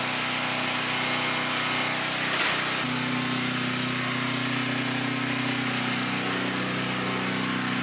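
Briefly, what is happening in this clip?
Portable gasoline generator running with a steady hum, powering a refrigerator through an extension cord.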